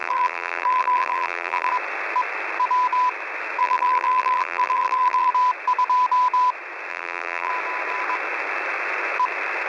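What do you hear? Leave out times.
Morse code (CW) from the Russian military station known as The Squeaky Wheel, received on shortwave at 5361 kHz. A single steady-pitched beep is keyed on and off in dots and dashes over constant receiver static, spelling out coded message words and numbers with a few short pauses between groups.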